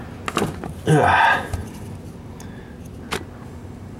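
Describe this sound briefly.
Hands handling a just-disconnected plastic electrical connector and its wiring among engine-bay parts.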